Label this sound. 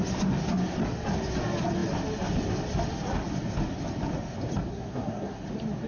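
steam locomotive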